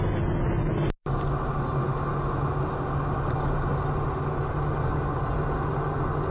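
Car cabin driving noise picked up by a dashboard camera: a steady low engine and road drone. It breaks off briefly about a second in, then continues quieter.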